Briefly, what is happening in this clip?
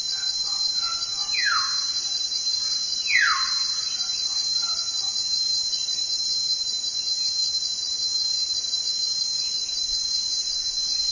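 Steady high insect chorus running throughout, the loudest sound, with scattered bird calls over it.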